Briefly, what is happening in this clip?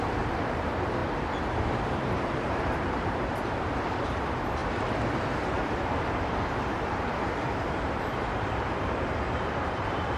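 Manhattan street din: a continuous wash of city traffic.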